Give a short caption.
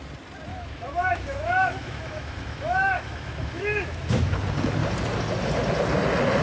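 Toyota Land Cruiser Prado and Mitsubishi Pajero engines revving hard under load as their tyres spin on loose dirt and gravel in a tow-strap tug-of-war.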